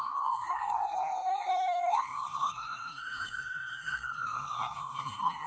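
A loud siren tone that slides slowly down in pitch, jumps back up suddenly about two seconds in, climbs again, then falls and cuts off shortly before the end, over a low rumble of engines and crowd.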